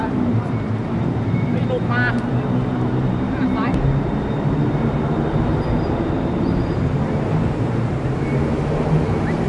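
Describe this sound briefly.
Steady urban outdoor ambience.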